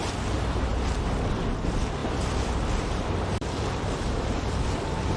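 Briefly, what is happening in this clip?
Wind buffeting the microphone on a moving harbour tour boat, over a steady rush of water.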